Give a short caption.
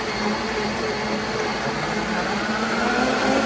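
Two high-powered blenders, a Blendtec 650S and a Vitamix A3500, running together on their smoothie programs, churning whole apples in water.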